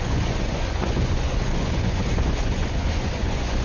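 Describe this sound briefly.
Long freight train of coal-loaded BOXN open wagons behind a WAG-9 electric locomotive passing close by: a loud, continuous rumble of steel wheels on rail.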